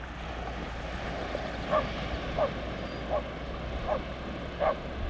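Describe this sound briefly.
Open-air ambience.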